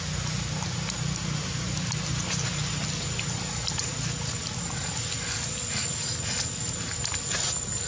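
Outdoor ambience: a steady low rumble and a thin, continuous high-pitched tone, with scattered soft clicks, a sharper one about three and a half seconds in.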